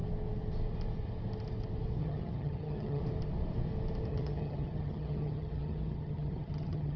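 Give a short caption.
Running noise inside a moving electric train car: a steady, loud rumble of wheels and running gear on the rails.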